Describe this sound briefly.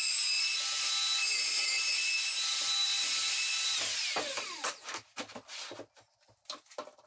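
Plunge router running at full speed, routing bolt-hole recesses in a kitchen worktop through a jig.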